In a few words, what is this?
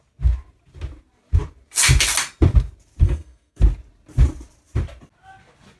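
footsteps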